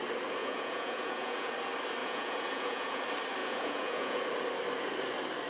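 1973 Hoover Convertible U4009 upright vacuum switched on at the start and running steadily with its brush roll lifted off the floor. Its bearings are dry and have never been serviced, which makes it quite noisy.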